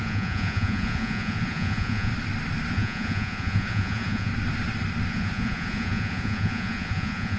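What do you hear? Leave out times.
Steady drone of a road vehicle driving along a wet road.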